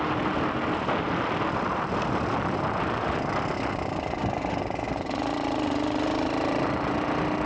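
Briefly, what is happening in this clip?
X18 super pocket bike's small two-stroke engine running under way.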